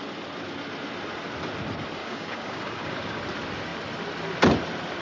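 Two car doors of a Citroën hatchback slammed shut about half a second apart near the end, the two loudest sounds, over a steady background hum.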